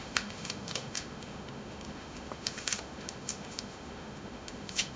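Clear cellophane tape crinkling and crackling as it is wrapped and pressed around a raw egg by hand: faint, scattered little clicks and rustles.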